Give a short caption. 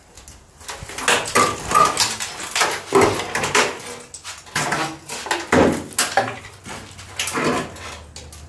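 Rusted sheet steel under a 1969 Ford F250's cab being bent and pried loose by hand: irregular metallic clanks, knocks and scraping, with a few louder knocks.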